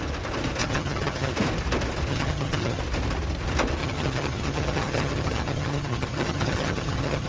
Soundscapes > Nature
rain in car (2)
Was in my car after work and recorded the sounds of the rain hitting from the inside
rain, car, thunderstorm, field-recording, rainstorm, nature, storm